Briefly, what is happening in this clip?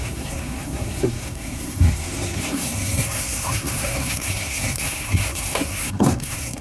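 Steady background noise on the deck of an offshore fishing boat.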